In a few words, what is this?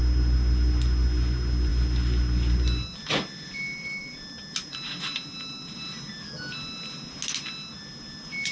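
motor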